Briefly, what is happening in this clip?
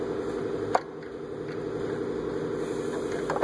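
A small motor's steady hum, with a few sharp clicks of metal parts being handled.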